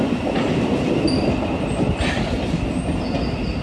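Thameslink Class 700 electric multiple unit running past on curved track: a steady rumble of wheels on rail with rhythmic clicks, and a few short high-pitched wheel squeals.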